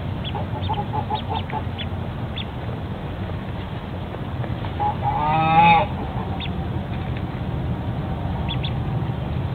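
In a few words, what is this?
waterfowl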